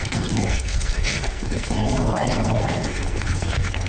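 Two Boston terriers growling and scuffling as they tug at a chewed-up rubber football between their jaws.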